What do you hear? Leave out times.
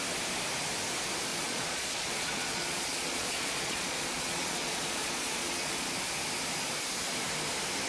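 Sandpaper grinding and polishing machines running on copper rods: a loud, steady, even hiss with no rhythm or change in pitch.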